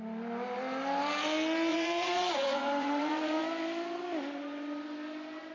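Sports car engine accelerating hard through the gears, its pitch climbing, then dropping sharply at two upshifts, about two and a half and four and a half seconds in. It fades away near the end.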